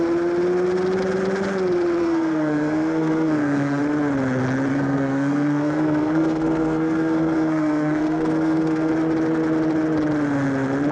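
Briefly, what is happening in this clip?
Single-cylinder four-stroke dirt bike engine running under steady throttle while riding, its pitch wavering up and down.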